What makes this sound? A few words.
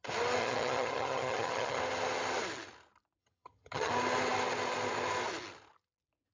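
immersion blender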